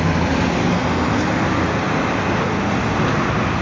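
Automated side-loader garbage truck's engine running steadily as the truck pulls away, with the hum of street traffic underneath.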